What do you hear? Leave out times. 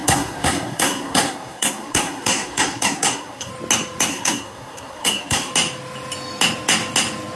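Hand hammer striking a steel drift held on the valve guides of a tractor's cast-iron cylinder head.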